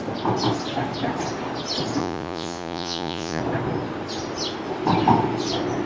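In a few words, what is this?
bird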